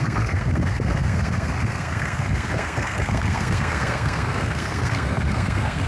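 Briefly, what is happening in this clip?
Wind buffeting the microphone in uneven gusts, over small lake waves lapping onto a sandy, gravelly shore.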